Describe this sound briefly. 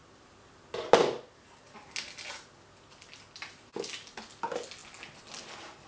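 Foil wrapper of a cream cheese block crinkling in short irregular rustles as it is cut and peeled by hand.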